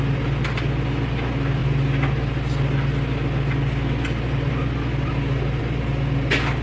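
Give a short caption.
A steady low hum, with a few faint scattered clicks and taps as the hood's hinge bolts are worked on.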